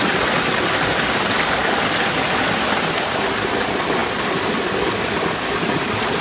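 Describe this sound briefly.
Waterfall running: a steady, even noise of falling and flowing water with no breaks.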